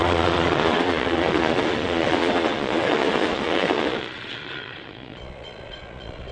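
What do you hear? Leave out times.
A V/Line N class diesel-electric locomotive hauling passenger carriages approaches with its engine running steadily.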